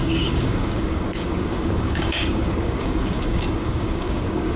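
Steel scissors snipping at the seal of a cardboard retail box. There are two sharp clicks about a second and a half and two and a half seconds in, the second the louder, followed by a few lighter clicks.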